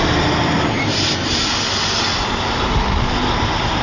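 Heavy tanker truck with its trailer driving on a road: a steady low engine rumble under road and wind noise.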